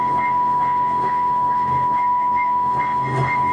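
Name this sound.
locomotive bell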